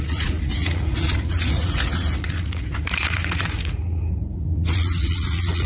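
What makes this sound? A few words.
spray can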